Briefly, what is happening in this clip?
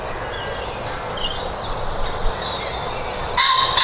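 Dawn chorus: many birds singing and calling at once over a steady background hiss.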